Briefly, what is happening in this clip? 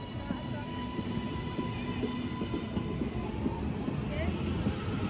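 Northern Class 331 electric multiple unit running along the platform close by, with a rumble of wheels on rail under a thin steady whine from its electric traction equipment.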